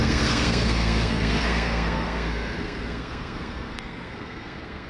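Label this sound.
vehicle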